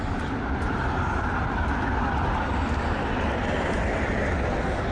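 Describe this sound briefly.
Street traffic: steady tyre and engine noise from passing cars.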